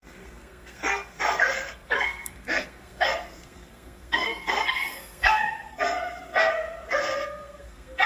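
Small Corgi–Chihuahua mix dog barking repeatedly: a dozen or more sharp barks in quick, irregular runs.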